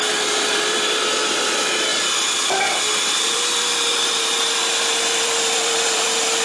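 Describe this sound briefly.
Electric hand mixer with dough hooks running steadily through butter and powdered sugar in a stainless steel bowl.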